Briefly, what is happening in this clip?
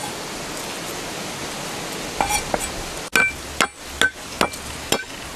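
Knife chopping vegetables on a thick wooden stump cutting board: scattered knocks and taps.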